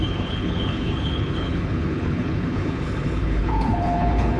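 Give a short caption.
CRRC Changchun C-train electric multiple unit braking to a stop.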